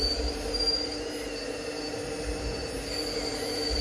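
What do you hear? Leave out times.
Radio-controlled Liebherr 954 model excavator working, its motor and hydraulic pump giving a steady hum with a high whine over it and occasional low thumps.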